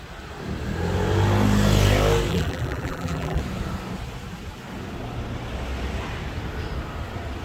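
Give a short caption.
Street traffic.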